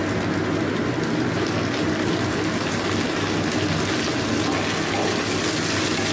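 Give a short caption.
Cut onion flower stalks sizzling steadily in hot oil in a wok, just added to fried onions.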